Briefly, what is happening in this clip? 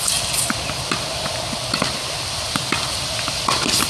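Tennis ball being hit back and forth.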